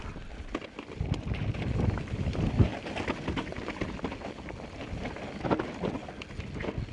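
Mountain bike riding fast down a dirt and gravel trail: tyre noise over loose stones and ground, with many short clicks and rattles from the bike, and wind rumbling on the microphone.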